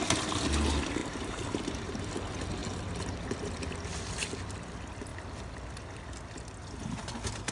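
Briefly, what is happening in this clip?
Fermented black walnuts and their dark soaking water poured from a plastic bucket into a speckled enamel stockpot.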